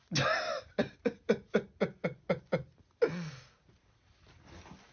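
A person laughing: a short vocal outburst, then a run of about nine quick, evenly spaced 'ha' pulses, ending in a falling breathy sound.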